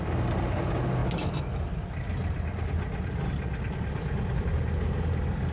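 Steady low rumble of a car's engine and tyres heard from inside the cabin while rolling slowly, with a brief hiss about one and a half seconds in.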